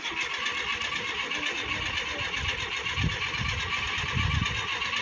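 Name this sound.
car starter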